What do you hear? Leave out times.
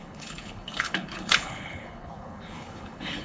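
A few scattered metallic clicks and taps from a socket wrench being worked on a bolt by the lifting chain.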